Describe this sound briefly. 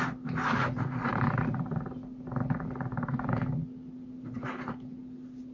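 A finished laser-cut wooden road roller model being handled and moved on a cutting mat.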